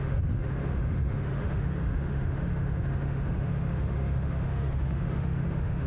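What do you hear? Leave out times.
Ducati Scrambler's air-cooled 803 cc L-twin running through a Termignoni full-system exhaust, cruising at steady motorway speed. A loud, even exhaust drone holds one pitch, with no revving or gear changes.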